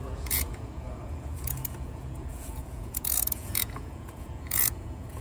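Hand-turned 8x1.25 mm tap cutting new threads for the fuel injector hold-down bolt in a Ford 6.7L Power Stroke cylinder head, driven by a hand wrench: short scraping clicks at irregular intervals over a low steady hum.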